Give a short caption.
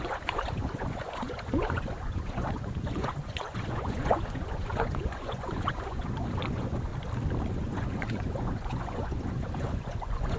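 Wind buffeting the microphone in a steady low rumble, over the rush of water at a weir.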